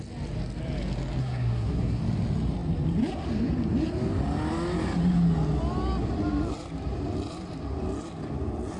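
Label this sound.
race car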